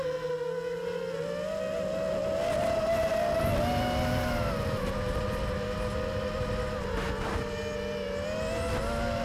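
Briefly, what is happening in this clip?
Walkera Furious 215 racing quadcopter's four 2500KV brushless motors spinning 5-inch three-blade props: a buzzing whine of several close pitches that rises and falls with throttle.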